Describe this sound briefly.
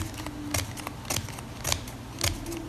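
Scissors snipping a fringe into a folded paper strip.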